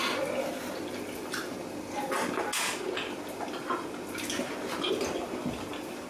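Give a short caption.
Eating noises from people eating oxtail stew with their hands: irregular wet smacks and clicks of lips, mouths and licked fingers, with light knocks against the plates. A few smacks stand out louder than the rest.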